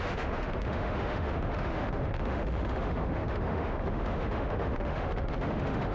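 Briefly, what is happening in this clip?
Loud, steady wind noise buffeting the microphone of a camera mounted on a bicycle riding at racing speed.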